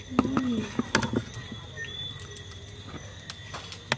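Scattered light knocks and clicks over a faint, steady insect chirr, with a brief hum from a voice about half a second in.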